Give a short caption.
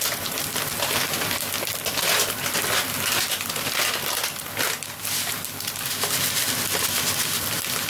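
Fried rice sizzling in a nonstick frying pan as a spatula stirs and turns it, with frequent small clicks and scrapes of the spatula against the pan.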